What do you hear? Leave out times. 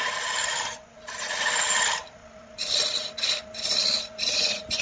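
Lathe tool cutting into spinning wood in repeated passes broken by short pauses, each pass with a faint falling whine, over a steady hum.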